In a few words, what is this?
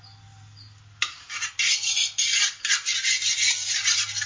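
spoon in pot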